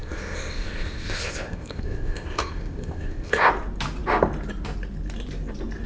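People eating braised chicken: chewing and mouth sounds, with chopsticks and a metal spoon clicking against ceramic bowls. A few louder sharp sounds come in the middle.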